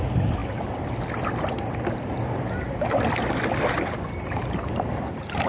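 Seawater lapping and sloshing around people wading chest-deep, with small splashes about two and a half seconds in and again near the end.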